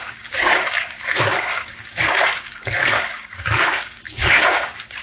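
Gloved hands mixing cabbage kimchi in a stainless steel bowl: wet squelching and sloshing as the cabbage pieces are squeezed and tossed in the blended beet-and-vegetable paste, in repeated strokes a little more than one a second.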